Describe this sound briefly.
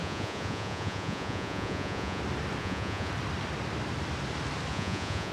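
Steady, even wash of sea surf along the shore, with no single wave standing out.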